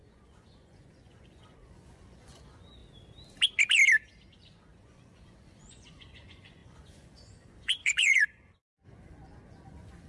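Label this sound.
bulbul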